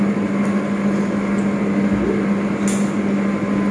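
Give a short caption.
Steady electrical hum with a fainter higher whine over it, and faint mouth and hand sounds of eating.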